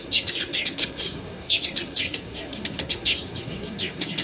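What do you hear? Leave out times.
Small songbirds chirping and singing busily, with many quick sharp chirps and a few dense rapid trills, over a faint steady background hiss.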